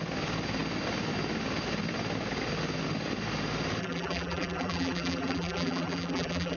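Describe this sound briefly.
Steady, unchanging mechanical drone with a thin constant high whine over it, heard from inside a stationary car's cabin.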